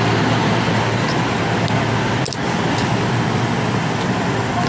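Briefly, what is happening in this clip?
A little monkey crying.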